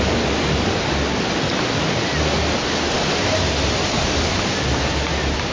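Ocean surf washing onto a sandy beach: a steady, unbroken rush of noise.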